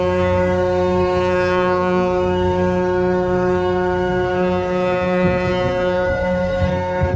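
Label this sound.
ship horn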